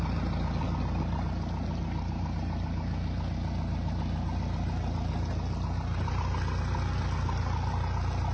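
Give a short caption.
Boat's inboard engine running steadily out of the water, its exhaust open to the air.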